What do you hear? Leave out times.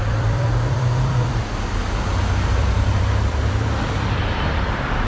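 Street traffic: a steady low rumble with car engines and tyres.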